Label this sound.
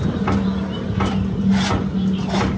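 metal parts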